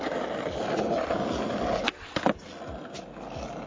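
Skateboard wheels rolling over rough asphalt. About two seconds in come two sharp clacks half a second apart, with the rolling noise dropping out between them, like an ollie's tail pop and landing. The rolling then goes on.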